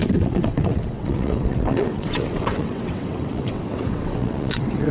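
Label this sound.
knocks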